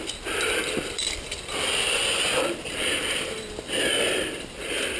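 Climber's heavy breathing close to a helmet-mounted microphone, in and out about once a second as he works up the rock face. A light click is heard about a second in.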